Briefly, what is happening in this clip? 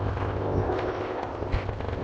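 Steady wind buffeting on a helmet-mounted camera microphone while riding a Yamaha NMAX scooter at road speed, a dense rushing noise that covers the scooter and road sound underneath.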